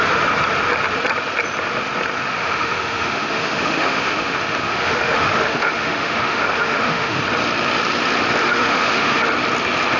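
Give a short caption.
Steady wind and road rush from riding along a road in traffic.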